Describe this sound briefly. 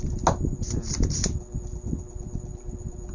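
Spring-loaded desoldering pump (solder sucker) clicking against a TV circuit board's solder joints while a faulty resistor is being removed. The sharp clicks come in clusters.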